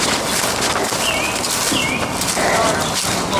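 Footsteps on dry, leaf-strewn ground, with two short, high, falling chirps about a second and a half and one and a half seconds in.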